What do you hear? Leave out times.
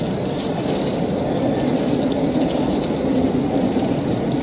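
Distant two-masted schooner running under engine power with its sails furled, a steady low hum over a constant rumble.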